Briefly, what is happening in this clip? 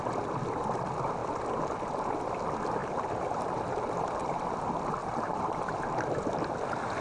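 Mountain stream water running and gurgling over a rocky bed, a steady rush.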